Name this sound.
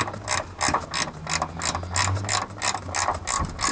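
ratchet wrench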